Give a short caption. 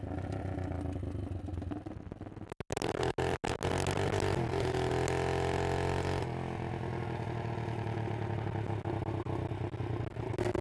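Lifan 163FML 200cc single-cylinder four-stroke engine in a Doodlebug minibike, revving up and easing off several times as the bike is ridden; the owner thinks it runs lean under load.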